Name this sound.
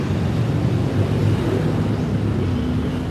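vehicle engine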